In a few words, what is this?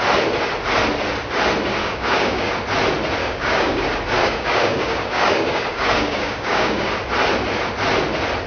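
rug brush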